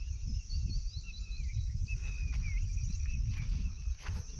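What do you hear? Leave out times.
Orchard ambience: a steady high insect chorus with many small bird chirps over it, and a low rumble and occasional knocks from the microphone being carried.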